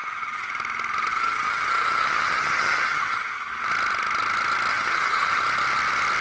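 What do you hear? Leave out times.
Quad bike (ATV) engine running under way, with a high steady whine over it, swelling and easing several times as the ride goes on.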